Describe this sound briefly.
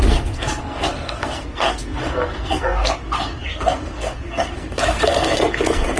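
Hot water poured in a thin stream onto coffee grounds in a mesh pour-over filter, its pitch falling slightly as it goes.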